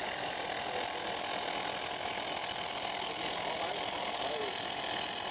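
Handheld 1 kW laser welder laying a weld bead: a steady, even hiss with a faint constant whine under it.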